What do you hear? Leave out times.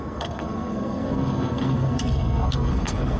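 A low engine hum from a vehicle grows steadily louder. A few sharp clicks and knocks are scattered over it.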